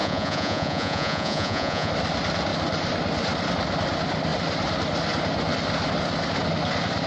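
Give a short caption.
Portable drum concrete mixer running steadily, its engine and turning drum churning wet concrete.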